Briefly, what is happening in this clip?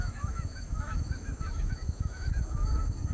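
A flock of Canada geese honking, many calls overlapping.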